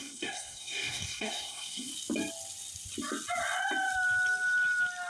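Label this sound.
rooster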